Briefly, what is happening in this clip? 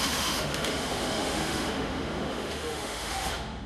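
Small electric motors in gadget prototype mechanisms, whirring and whining in bursts that start and stop several times, with a couple of sharp clicks or knocks.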